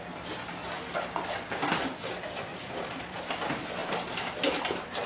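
Several golden retrievers eating from stainless steel bowls: rapid, irregular clicking and clinking of food and muzzles against the metal, over a faint steady hum.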